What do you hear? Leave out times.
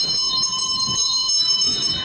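Continuous metallic ringing, a bell rung rapidly without pause: several steady high tones held throughout over a fast, even rattle.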